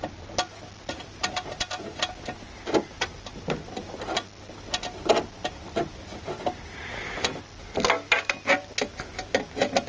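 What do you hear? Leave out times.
A hand tool turning a screw out of the IBM 5251 keyboard's base: a long run of small, irregular clicks and scrapes, thicker at times.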